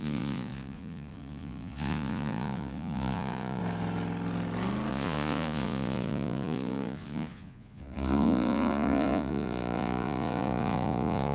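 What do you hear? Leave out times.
Formula Offroad buggy's engine revving hard, its pitch climbing and falling over and over as the throttle is worked on the climb. The sound breaks off abruptly several times and starts again.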